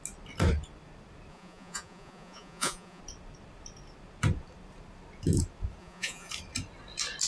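Small clicks and taps of an iPhone XS's parts and tools being handled on a silicone repair mat, with a few duller knocks as pieces touch down. Near the end, a knock is followed by about a second of rustling or scraping as the phone body and the new display are moved on the mat.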